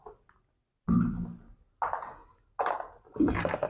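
Four short knocks and handling sounds, each starting suddenly and dying away, about a second apart: hands moving parts and wiring against an electric geyser's plastic body.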